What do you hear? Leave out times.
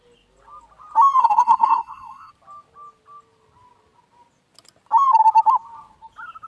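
Zebra dove (perkutut) singing.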